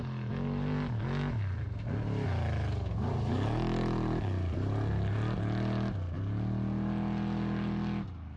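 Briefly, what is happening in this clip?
Off-road race vehicle engines running and revving, their pitch rising and falling again and again, with more than one engine heard.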